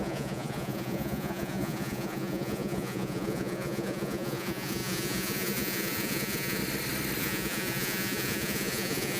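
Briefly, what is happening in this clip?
Oldsmobile 455 V8 of a 1976 Sidewinder jet boat running at a steady speed while under way.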